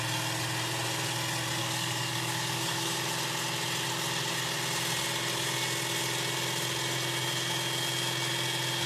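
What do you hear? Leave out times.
Big diesel engine idling steadily.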